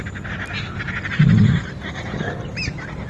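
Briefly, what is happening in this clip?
Birds calling faintly.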